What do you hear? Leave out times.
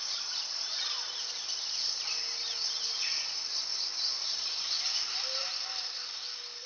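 Outdoor nature ambience: many small birds chirping over a steady, high insect drone.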